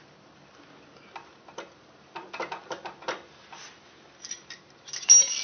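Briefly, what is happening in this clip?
Metallic clicks and clinks of pliers and the steel pedal-to-motor linkage rod of an industrial sewing machine being handled and adjusted.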